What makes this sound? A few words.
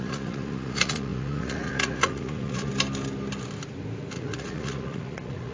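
gas tank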